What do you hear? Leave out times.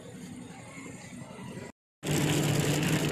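Roadside street noise with an engine running steadily.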